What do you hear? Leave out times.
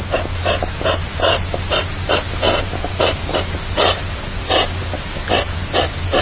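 Hedgehogs' courtship snorting.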